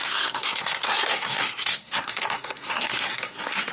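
Crinkling and crackling of a fishing lure's retail packaging as the lure is worked out of its box, with many small clicks.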